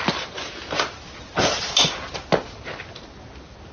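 A few faint, scattered clicks and knocks, with a brief scuffing noise just before the two-second mark.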